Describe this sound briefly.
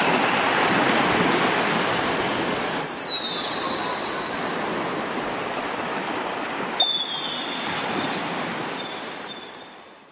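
Ocean surf washing steadily.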